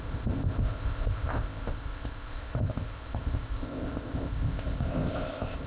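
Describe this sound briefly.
Microphone handling noise from a handheld camera being moved: an uneven low rumble with scattered soft knocks and bumps.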